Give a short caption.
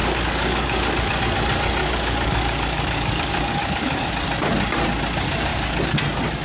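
1990 JCB 3CX backhoe loader's four-cylinder Perkins diesel engine running steadily as the front bucket works.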